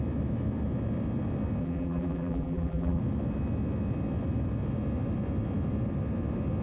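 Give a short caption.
Airbus A321's jet engines at climb power after takeoff, heard inside the cabin: a loud, steady roar with faint steady whining tones above it.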